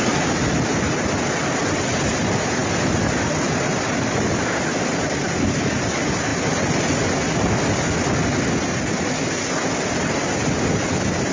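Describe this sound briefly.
Cyclone wind blowing hard and steadily in gusts, with driving rain, buffeting the phone's microphone into a dense rushing noise.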